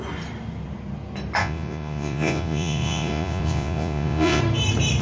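A steady low hum with a few sharp clinks, and a short horn-like toot about four and a half seconds in.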